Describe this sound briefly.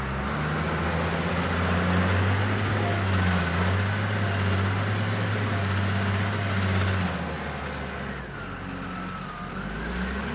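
Construction site ambience: heavy diesel machinery and trucks running together, their engines rising and falling in pitch as they work.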